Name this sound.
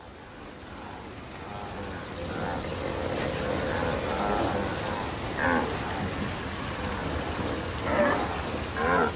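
wildebeest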